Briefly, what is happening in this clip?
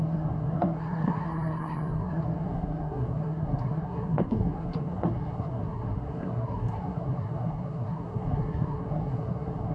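Truck engine running steadily, heard inside the cab as a constant hum while driving.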